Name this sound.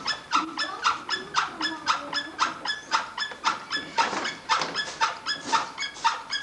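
potter's wheel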